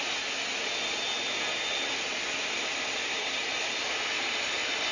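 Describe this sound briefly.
Countertop pitcher blender running steadily, blending a smoothie of yogurt, 1% milk and sweetener.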